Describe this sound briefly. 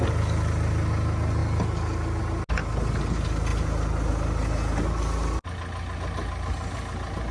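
JCB 3DX backhoe loader's diesel engine running with a steady low hum.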